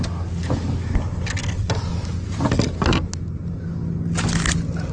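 Handling noises while a hooked snook is landed: scattered knocks and rustles, and a brief rush of noise about four and a half seconds in, over a steady low hum.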